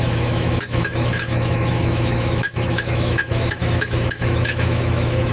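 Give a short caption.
Metal spatula scraping and knocking against a large iron wok as noodles are stir-fried, in short irregular strikes, over a steady loud low roar and hiss.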